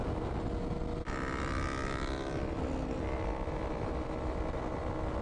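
Suzuki GSX-R1000 inline-four motorcycle engine running steadily at highway speed, heard from the rider's own bike with wind rushing over the microphone. There is a brief drop and break about a second in, after which the engine note carries a brighter, higher edge.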